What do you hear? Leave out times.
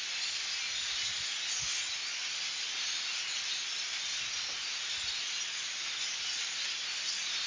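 Huge migrating flock of birds calling overhead, thousands of voices blurring into one steady, hissing wash of chatter.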